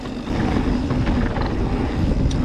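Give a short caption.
Mountain bike rolling fast down a dirt and gravel trail: a steady rumble of tyres on loose ground and wind on the camera microphone, with scattered rattles and clicks from the bike.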